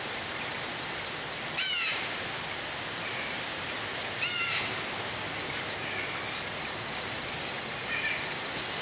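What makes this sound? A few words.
bird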